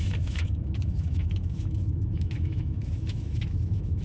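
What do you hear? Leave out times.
Steady low road and engine rumble inside a moving car's cabin, with a few light clicks and rattles scattered through.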